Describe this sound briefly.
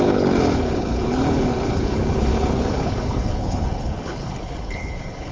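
Suzuki Gixxer SF 250's single-cylinder engine pulling up a steep climb still in third gear, labouring.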